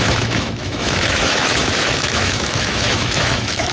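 Plastic mailer bag and the plastic-wrapped contents crinkling and rustling as the package is torn open and emptied, loudest for about a second and a half starting about a second in.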